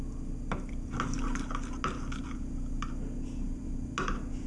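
Metal spoon stirring thick peanut butter with water and corn syrup in a glass measuring cup: wet squishing with a few light clinks of the spoon against the glass. The peanut butter is not blending smoothly into the liquid.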